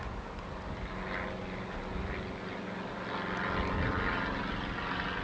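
Norfolk & Western No. 1218, a Class A 2-6-6-4 articulated steam locomotive, heard close up at its running gear: a steady mechanical rumble over a constant low hum, growing louder about halfway through.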